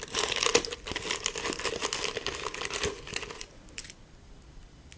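Fingers rummaging through wrapped sweets in a clear plastic jar held close to the microphone: dense crinkling and rustling of candy wrappers. It stops about three and a half seconds in, leaving a few faint clicks.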